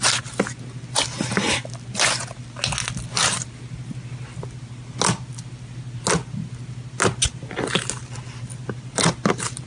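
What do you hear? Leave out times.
Glossy slime being folded and squeezed by hand.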